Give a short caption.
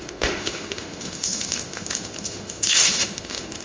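Wrapper of a trading-card pack being torn open and crinkled.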